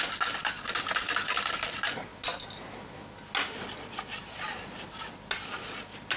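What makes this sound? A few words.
knife scraping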